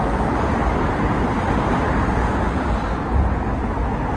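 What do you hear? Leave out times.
Steady city road traffic: cars passing on a busy road, a continuous rush of tyres and engines with a low rumble underneath.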